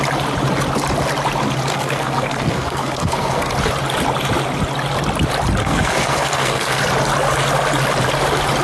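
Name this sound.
waves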